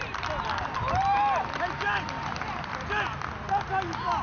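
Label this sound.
crowd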